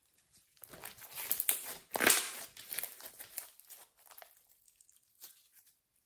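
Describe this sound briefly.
Hands squeezing and pressing a large mass of thick slime, trapped air crackling and popping through it in bursts with quiet pauses between.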